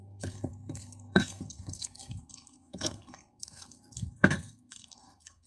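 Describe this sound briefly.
Stone pestle (ulekan) crushing and grinding boiled chillies, tomatoes, shallots and shrimp paste in a stone mortar (cobek) to make sambal. It gives irregular sharp knocks of stone on stone.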